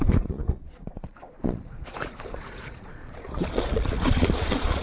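Thumps and knocks against an aluminum boat's hull as a large white sturgeon is handled over the side, then water splashing and sloshing as the fish is held in the river and let go.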